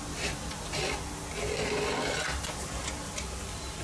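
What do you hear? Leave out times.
A plastic credit card scraping thick acrylic paint across a stretched canvas: several scraping strokes.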